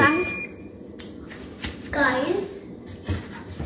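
A kitchen cooking timer sounding one steady high-pitched tone that cuts off about half a second in, the signal that the French toast's time is up. A child's voice calls out briefly twice, near the start and around the middle.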